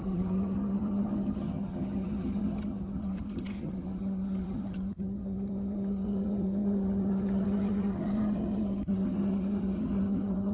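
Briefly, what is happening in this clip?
Slowed-down sound of a 1/10-scale RC car with a brushed 540 motor driving over dry dirt.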